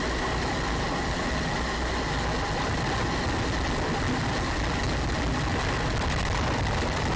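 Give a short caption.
Steady, loud rush of wind buffeting the microphone, with rolling road noise, from travelling downhill at speed behind a gravity racer.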